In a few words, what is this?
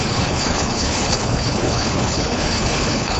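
chirp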